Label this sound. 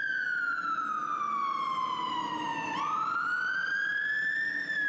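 fire engine siren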